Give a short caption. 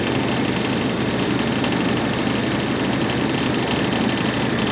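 An engine of a work machine idling steadily, a constant low hum with no change in speed.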